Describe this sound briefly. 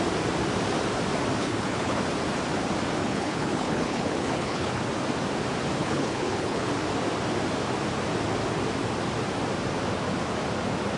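The Breitach river rushing through its narrow rock gorge.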